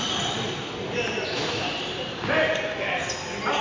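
A basketball bouncing on a hardwood gym floor amid the chatter of players and spectators, echoing in a large hall.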